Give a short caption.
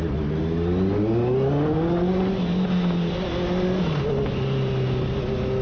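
A Honda sport motorcycle's engine, heard from the rider's own bike, rising and falling in pitch several times as it accelerates and eases off in slow street traffic. Several short horn toots sound over it.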